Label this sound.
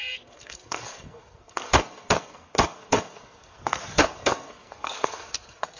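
pistol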